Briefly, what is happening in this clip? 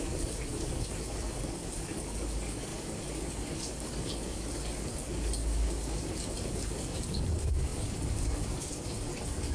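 Steady rain falling on tree leaves, with scattered sharp drop ticks. Short low rumbles come through.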